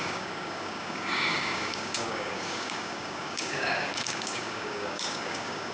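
Egg being separated by hand over a ceramic bowl: a handful of faint clicks and soft crackles as the cracked eggshell is pried apart with the fingers.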